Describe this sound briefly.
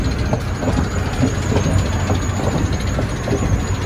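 Store escalator running: a steady mechanical rumble with frequent light knocks.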